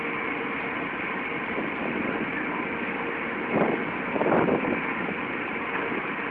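Steady industrial machinery noise with a faint hum at a few pitches. Two short, louder noises come close together about three and a half seconds in.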